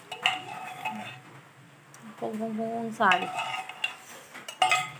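Metal spoon stirring a thick mixture in an aluminium pot, scraping and clinking against the pot's sides, with sharp clinks about half a second in and again near the end.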